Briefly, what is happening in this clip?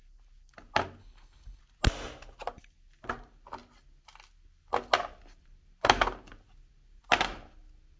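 A hard bar of soap being broken apart by hand over a plastic tray: about a dozen sharp cracks and knocks at uneven intervals as it snaps into chunks.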